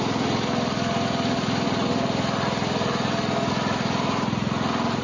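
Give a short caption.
Small engine running steadily, driving a grass chopper as grass is fed in and cut, with the chopping noise of the blades mixed into the engine sound.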